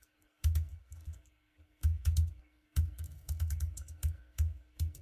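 Typing on a computer keyboard: quick runs of key clicks, each with a dull thump, broken by a few short pauses.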